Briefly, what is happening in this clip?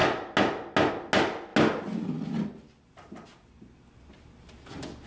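Hammer striking a sheet of OSB board.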